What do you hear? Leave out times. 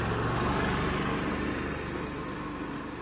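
A motor vehicle passing.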